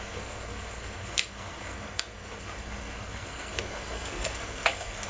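Lit stove burner hissing steadily under an empty aluminium wok, with several sharp ticks scattered through, the loudest about one and two seconds in.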